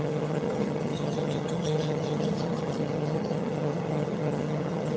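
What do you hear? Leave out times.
Steady mechanical hum of a small room.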